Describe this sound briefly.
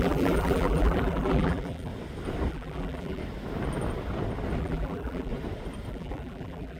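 BNSF freight train rolling past with a steady rumble and rush of wheels on rail, and wind buffeting the microphone.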